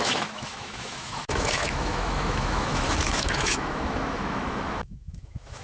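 Car tyre rolling onto and crushing squishy toys and inflatables, with crunching and squashing noises. About a second in there is a sudden loud burst, followed by a steady rushing noise with a low rumble that cuts off about four and a half seconds in.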